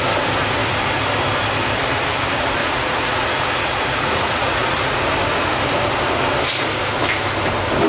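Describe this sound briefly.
Sawmill headrig running: a band saw cutting a squared cant on a Hurdle log carriage, a steady loud mechanical din.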